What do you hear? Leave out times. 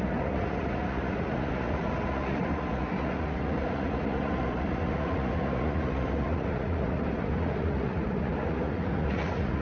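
Duewag B80D light-rail car running along the track, heard from inside: a steady rumble of wheels and running gear with faint whining tones that rise and fall in pitch.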